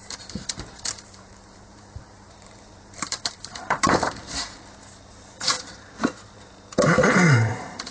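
Tools and small parts handled on a workbench: quiet at first, then a few sharp clicks and knocks, the loudest about halfway through, and a longer clatter a little later as things are moved about and a plastic enclosure is set down.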